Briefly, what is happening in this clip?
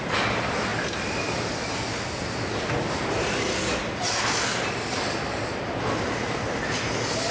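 Vehicle assembly plant floor noise: a steady machinery din with scattered clanks and knocks.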